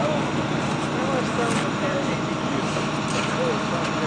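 A vehicle engine idling steadily, with faint voices talking in the background.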